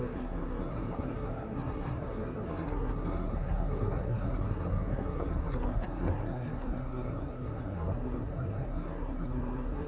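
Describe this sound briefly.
A 1987 Dodge Raider's carbureted 2.6-litre four-cylinder engine running as the truck drives, heard from inside the cab with scattered knocks and rattles.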